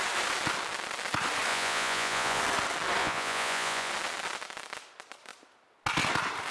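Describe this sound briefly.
Professional fireworks display: dense crackling and popping from aerial effects and comets.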